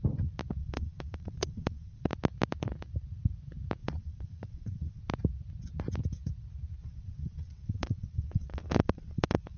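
Handling noise on a handheld phone's microphone as it is carried: a fluctuating low rumble with irregular sharp clicks and knocks throughout.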